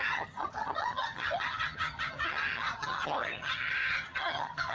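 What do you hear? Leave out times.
Girls shrieking with high-pitched, cackling laughter in quick repeated pulses.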